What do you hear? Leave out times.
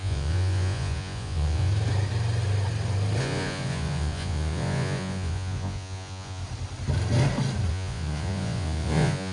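Polaris RZR side-by-side engine running under load as it crawls up a rock ledge, the throttle opened and eased off again and again, with the revs rising and falling.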